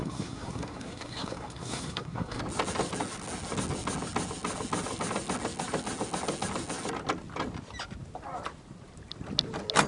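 Fishing reel ratcheting with rapid clicks as line pays off the spool, then cutting off abruptly about seven seconds in. Near the end come two sharp knocks on the aluminium boat.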